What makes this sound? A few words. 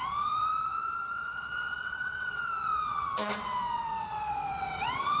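fire truck siren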